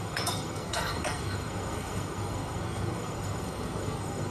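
A metal spoon clinking a few times against a stainless steel bowl and spice containers as ground spices are spooned out, over a steady low hum.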